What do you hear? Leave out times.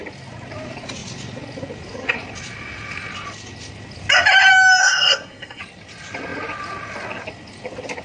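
A flock of chickens clucking softly.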